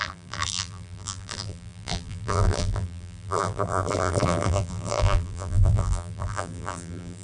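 Small metal parts being handled and fitted on an Andrä & Zwingenberger Präzima Z5 watchmaker's lathe: a string of light clicks, scrapes and taps, with two duller knocks about two and a half and five and a half seconds in, over a low steady hum.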